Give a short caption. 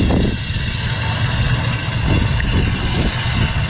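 Water from a hose running steadily into a boat's live well, over a steady low rumble.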